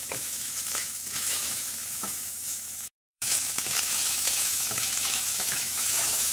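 Diced pork chicharrón sizzling in a stainless steel pot, the water cooked off and the pork starting to fry in its own rendered fat. A wooden spoon stirs it, with frequent short scrapes and knocks against the pot. The sound drops out briefly about three seconds in and returns a little louder.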